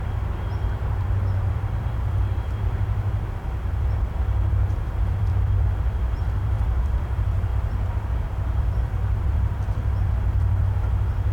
a sturdy freight train slithering about one kilometer away twined in bells of warning poles, echoed from slender apartment buildings located even further away. birds chirping here and there, a fly taking a breather on the microphone. recording rig a bit too noisy for recording of such quiet space and to pick up of the tumbling train in the distance.